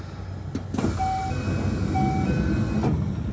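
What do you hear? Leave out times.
Kintetsu 5200-series train's passenger doors closing.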